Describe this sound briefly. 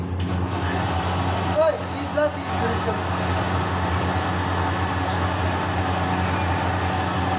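Busy roadside ambience: a steady low hum with background voices and traffic noise.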